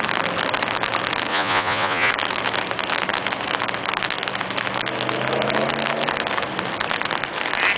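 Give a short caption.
Rain pattering on an umbrella overhead: a dense, steady spatter of drop ticks, with faint voices underneath at times.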